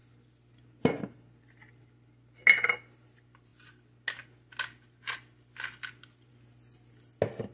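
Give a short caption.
Salt and pepper grinders and their metal caps handled on a countertop.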